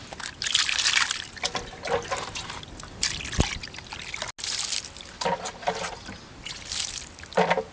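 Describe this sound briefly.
Water trickling and splashing in several short irregular pours, as water from a clay jar is used over sliced wax gourd in a wicker basket.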